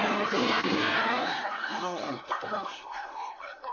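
Gunshots fired at close range, a sudden loud burst that dies away over about a second and a half, followed by a crowd crying out and shouting.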